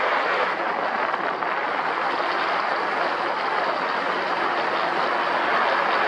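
ATV running steadily while riding, its engine and ride noise an even, unbroken rush.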